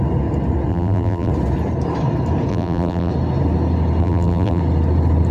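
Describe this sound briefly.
Steady engine and tyre noise heard from inside the cabin of a moving vehicle on the highway.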